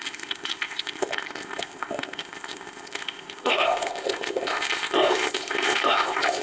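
Wooden spatula stirring dried kul (jujubes) in a metal karai: light rattling clicks of the hard fruit against the pan, then three sharp knocks roughly a second apart in the second half, each leaving the metal pan briefly ringing.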